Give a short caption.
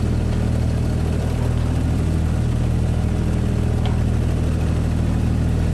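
Motorboat engine running at a steady, unchanging speed: a loud, even low hum.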